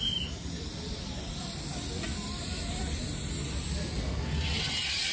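Fog machine jet hissing steadily as it sprays fog, cutting off suddenly near the end.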